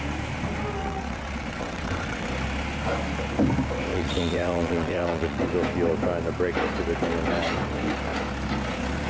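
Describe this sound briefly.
John Deere backhoe loader's engine running steadily while the bucket works at broken concrete slab, with scattered short clanks and knocks of steel on concrete throughout.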